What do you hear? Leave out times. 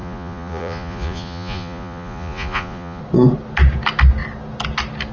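Computer keyboard keys pressed one at a time.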